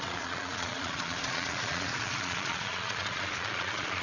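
HO scale model train running on its track: a steady whir of the locomotive's motor and wheels with a faint hum.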